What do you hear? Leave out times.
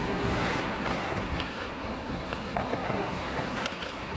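Indoor ice hockey rink during play: a steady wash of skates scraping the ice and crowd noise, broken by a few sharp clacks from sticks and puck.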